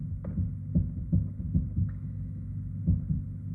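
Soft thumps, about six in irregular succession, from paging ahead through presentation slides on a computer, over a low steady electrical hum.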